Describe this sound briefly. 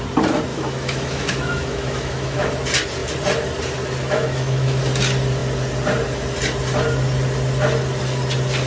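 Steel chaff cutter blades clinking and clattering against one another and the steel rack as they are handled and stacked on its shelves.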